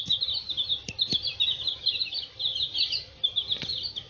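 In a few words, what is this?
chick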